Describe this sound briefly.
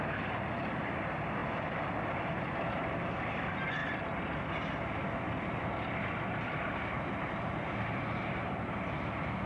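Diesel locomotive engine running with a steady drone.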